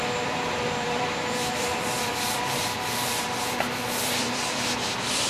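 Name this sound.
hand rubbing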